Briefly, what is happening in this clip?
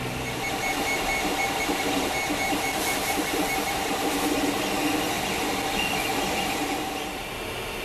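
CR-10 3D printer at work.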